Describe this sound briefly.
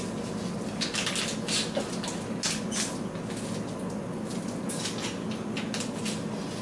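Freezie pop being sucked and handled in its plastic sleeve: scattered short crinkles, clicks and sucking sounds over a steady room hum.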